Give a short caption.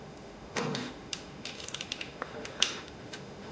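Plastic Lego bricks being handled and pressed onto a model, giving irregular small clicks and snaps.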